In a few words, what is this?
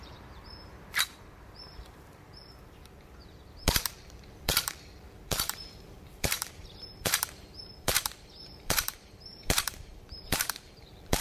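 airsoft pistol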